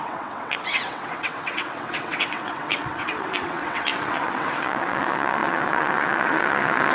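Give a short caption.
Birds calling.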